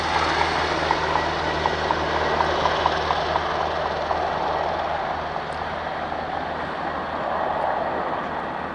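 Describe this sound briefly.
Airbus H225M Super Cougar helicopter's twin turboshaft engines and rotor lifting off and climbing away.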